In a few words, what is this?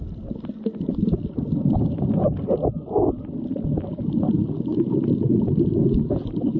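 underwater water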